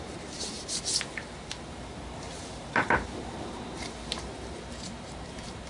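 Gloved hands handling a small two-cell 18650 battery pack: light rubbing and scraping, then two sharp knocks close together about two and a half seconds in, with a faint tick a little later.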